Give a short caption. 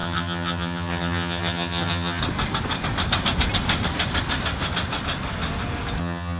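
Electric motor and propeller of a radio-controlled autogyro flying overhead: a buzzing whine whose pitch slowly drifts up and down as the throttle changes.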